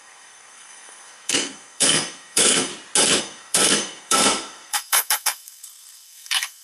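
Hammer blows on a brass punch against a small electric clock motor held in a steel bench vise: six hard strikes about half a second apart, each ringing briefly, then a few lighter quick taps. The motor is being knocked apart from its case.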